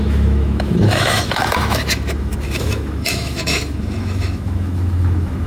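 Light metallic clinks and clicks of steel tweezers against silver rings as they are handled: a cluster of clicks a little over half a second in, then one sharp click about two and a half seconds in. A low steady hum runs underneath.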